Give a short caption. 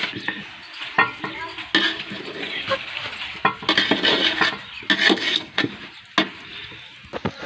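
Metal slotted spoon stirring cooked rice in an aluminium pot, scraping and knocking against the pot's side with repeated sharp clinks.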